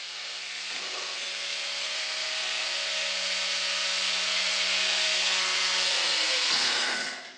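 Corded angle grinder grinding the end of a 1.5-inch steel roll-cage tube, shaping the notch that fits it against the neighbouring tube: a steady, harsh grinding that grows louder, then the grinder lifts off and winds down about six and a half seconds in. A clunk follows near the end.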